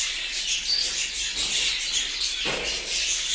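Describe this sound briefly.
A room full of caged budgerigars chattering and chirping continuously, many birds calling over one another, with a few light clicks mixed in.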